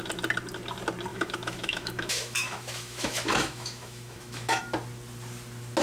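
Cups and cutlery clinking and clattering on a kitchen counter, with a few louder knocks in the second half, over a steady low hum.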